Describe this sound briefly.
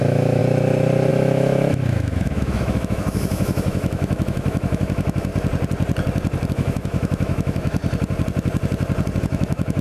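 Kawasaki Ninja 650R parallel-twin engine heard from the rider's seat while riding.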